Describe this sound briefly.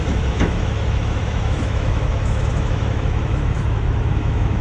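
Heavy truck diesel engine running steadily with a low drone.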